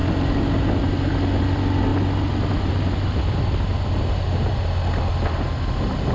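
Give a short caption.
BMW R 1200 GS boxer-twin engine running steadily at cruising speed while the motorcycle is ridden, mixed with a steady rush of wind and road noise.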